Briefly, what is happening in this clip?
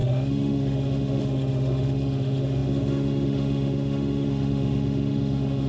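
Ferrari 348's mid-mounted 3.4-litre V8 idling steadily with the car parked, its pitch shifting slightly a couple of times.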